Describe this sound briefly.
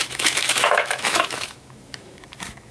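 Clear plastic bags crinkling and rustling as hands rummage through them for spoke balance weights.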